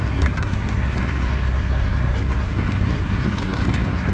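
Small fishing boat's engine idling steadily, with a few faint splashes from a hand-lined fish thrashing at the surface.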